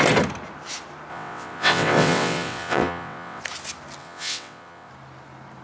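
Solid oak drawer of an 1850s French dresser sliding in its wooden runners, wood scraping on wood, with a sharp wooden knock about three seconds in and a few light clicks after.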